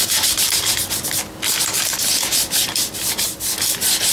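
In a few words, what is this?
alcohol pad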